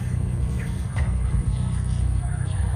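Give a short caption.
Chickens clucking now and then over a steady low rumble.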